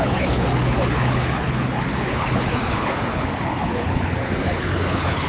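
City street traffic noise: a steady rumble of vehicles with a low engine hum, mixed with indistinct voices of people nearby.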